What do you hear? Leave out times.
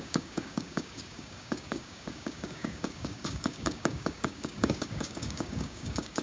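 Felt-tip permanent marker tapped again and again onto paper lying on a wooden table, dotting colour on.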